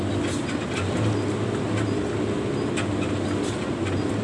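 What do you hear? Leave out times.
Hino 260 JD dump truck's six-cylinder diesel engine running under load, heard from inside the cab while driving on a gravel haul road, its drone easing off and picking up again several times, with cab rattles and clicks.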